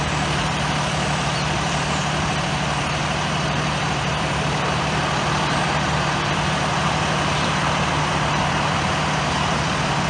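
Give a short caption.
Steady, unchanging low drone of a parked box truck's engine idling.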